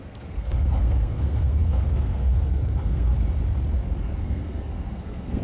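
Low, steady rumble of a Docklands Light Railway train moving slowly through an elevated station, starting about half a second in.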